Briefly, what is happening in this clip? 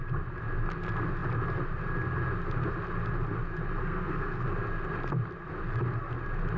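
A-Class catamaran under sail at speed: water rushing and hissing along the hull, with wind buffeting the microphone and scattered sharp ticks of spray.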